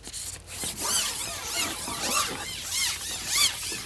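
Carbon fishing pole being shipped back over a pole roller, making a run of rubbing, squeaking strokes, about two or three a second, as the sections slide over the roller and through the hands.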